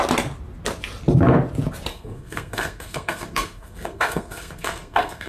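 Tarot cards being handled and shuffled: a quick, irregular string of flicks and snaps of card stock, with one louder knock about one and a half seconds in.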